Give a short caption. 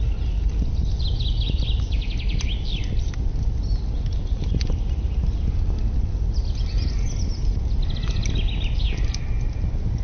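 Campfire crackling, with many small pops over a steady low rumble.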